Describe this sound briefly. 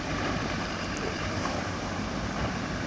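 Steady rush and splash of river water around a Land Rover Defender wading slowly through the shallows, its Td5 five-cylinder turbodiesel running low underneath.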